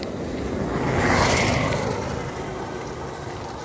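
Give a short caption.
Motorcycle passing close by on a cobblestone road.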